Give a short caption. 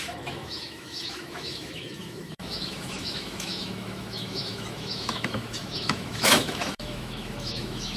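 Small birds chirping again and again in short high calls.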